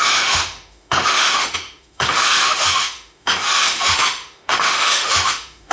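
Metal bench scraper scraping across the countertop as pizza dough is walked into a tight ball: six strokes a little over a second apart, each starting with a sharp click of the blade edge and trailing off into a rasp.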